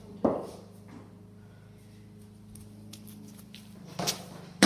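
Sharp knocks of a cricket ball in play on a concrete garage floor: one about half a second in, then two close together near the end, the second the loudest, over a steady low hum.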